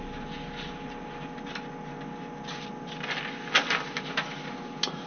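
Newsprint pages rustling as a newspaper sheet is lifted and turned, in a few short bursts from about two and a half seconds in, with a sharp click near the end, over a faint steady hum.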